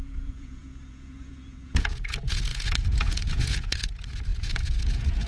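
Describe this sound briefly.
Wind buffeting a GoPro's microphone on a snowboard run, with the board scraping over snow. After a quieter stretch with a low steady hum.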